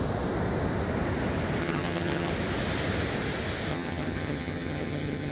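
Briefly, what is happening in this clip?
Ocean surf breaking and washing up a sandy beach: a continuous rush of waves that swells and eases as each set breaks and runs up the sand.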